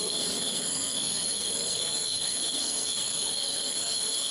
Outside the entrance of Wan Tsai South Campsite at midnight, Wan Tsai Nature Trail, Sai Kung, Hong Kong - Outside the entrance of Wan Tsai South Campsite at midnight
Located outside the entrance of the campsite on Wan Tsai Peninsula in the Sai Kung West Country Park (Wan Tsai Extension), next to the Long Harbour (Tai Tan Hoi). You can hear the birds and bugs at 04:30 a.m. and a plane flying above.
位於西頁西郊野公園灣仔擴建部分內的灣仔半島的灣仔南營地正門外，鄰近大灘海。你可以聽到深夜四時半的蟲嗚鳥響，和夜行的飛機越過的聲音。
#Night, #Cricket, #Bird, #Plane